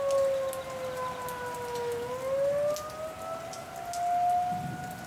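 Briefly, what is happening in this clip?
Outdoor warning siren wailing, its pitch sliding slowly down and back up, over steady rain falling on the trees and grass.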